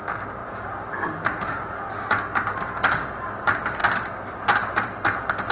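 A computer keyboard and mouse clicking, with a quick, irregular run of sharp keystrokes from about two seconds in, over steady room noise.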